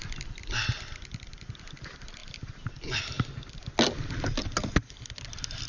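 Thumps, knocks and rubbing from moving about in a small boat while landing a hooked smallmouth bass with a net, with a few short hissing bursts and a sharp knock about three and a half seconds in.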